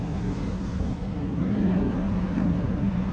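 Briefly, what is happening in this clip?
Motorboat under way at speed: a steady engine drone mixed with water rushing and splashing in the wake and wind buffeting the microphone.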